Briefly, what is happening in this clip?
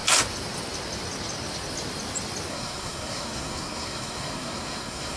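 Steady high-pitched insect chirring with a hiss above it.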